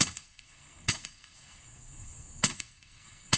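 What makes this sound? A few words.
air rifle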